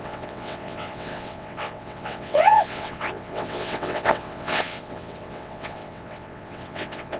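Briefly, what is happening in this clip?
Dogs panting and whimpering.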